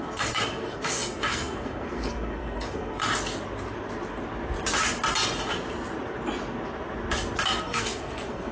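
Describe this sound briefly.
Metal spoon clinking and scraping against a stainless-steel plate and its bowls, in irregular clinks of a few at a time.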